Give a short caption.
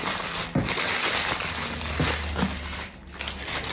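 Paper takeaway wrapping crinkling and rustling as it is handled, with a few sharp knocks.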